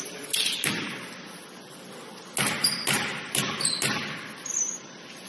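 Basketball bouncing on a hardwood gym floor: a couple of bounces about a second in, then four more at an even half-second pace around the middle, each ringing in the large hall, like a shooter dribbling before a free throw.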